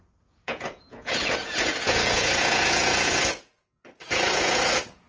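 Power driver run in two bursts, a long one of about two seconds and a shorter one near the end, tightening the bolts that hold a delivery box to a motorcycle's rear carrier.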